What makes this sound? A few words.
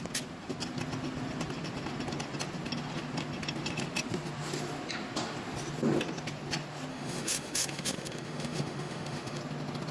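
ratchet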